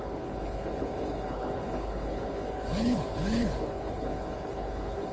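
Steady hum over a sauce bubbling in a pan. Two short voice-like calls, each rising then falling in pitch, stand out about two and a half and three seconds in.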